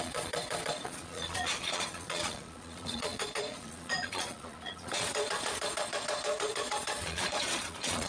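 Hydraulic rock breaker on an excavator hammering rock, with rapid metallic blows at about seven or eight a second. About half a second in, the hammering breaks off into a few scattered blows for several seconds, then resumes steadily a little past halfway.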